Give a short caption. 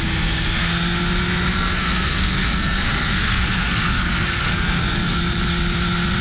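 1998 Suzuki GSX-R 600 SRAD's inline-four engine under way.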